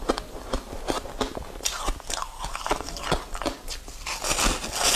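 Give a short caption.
Biting and chewing of frozen foam ice, picked up close by a clip-on microphone: a dense, continuous run of crisp crunches and crackles.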